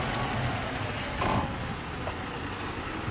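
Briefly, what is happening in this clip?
Heavy diesel fire-truck engines running.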